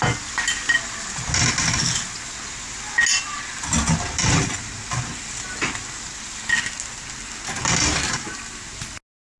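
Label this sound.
deep frying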